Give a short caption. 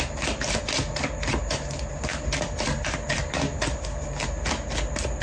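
Tarot cards being shuffled by hand.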